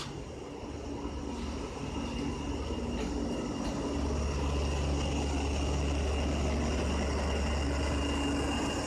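Two SNCF BB 67400-class diesel locomotives coupled in multiple passing close by, their diesel engines running with a steady low drone that grows louder about three and a half seconds in as they draw level. A thin, steady high wheel squeal runs over it, and there are two sharp clicks at the very start.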